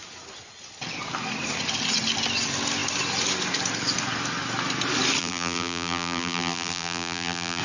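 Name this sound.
monkey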